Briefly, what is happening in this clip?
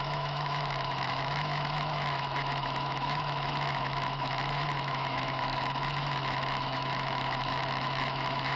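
Zenoah two-stroke petrol engine of an RC jet boat, heard close up from an onboard camera.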